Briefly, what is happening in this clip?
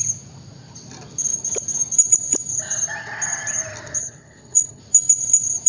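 Blue-crowned hanging parrot (serindit) giving bouts of rapid, very high-pitched chirps, several bursts separated by short pauses: its call to rival birds.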